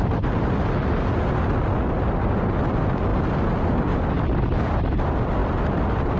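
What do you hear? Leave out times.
Steady rushing wind noise buffeting the microphone, a constant low rumble and hiss.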